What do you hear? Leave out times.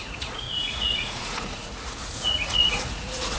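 Small birds chirping again and again.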